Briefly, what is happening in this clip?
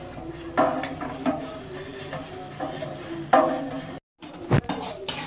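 Steel ladle stirring rice-flour batter in a large stainless-steel pot, scraping and knocking against the pot's sides with a metallic ring.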